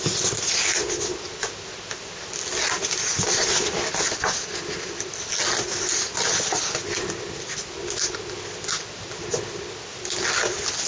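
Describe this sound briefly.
Backing liner being peeled off quarter-inch double-sided tape on cardstock, with intermittent paper rustling and crinkling and a few sharp small clicks.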